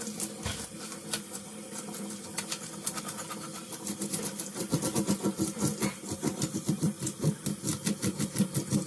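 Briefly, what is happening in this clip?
Knife working on a large snapper on a cutting board: a long run of rapid small clicks and scrapes.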